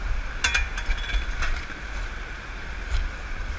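Metal digging shovel and loaded bucket clinking as they are carried over loose river rocks: one sharp metallic clink about half a second in, then a few lighter knocks, over a steady low rumble.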